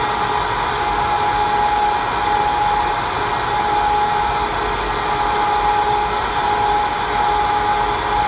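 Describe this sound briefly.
Automatic BGA IC mounting machine running its heating cycle, stepping through preset temperature stages to lift an IC off the board: its hot-air blower gives a steady whir with a constant whine.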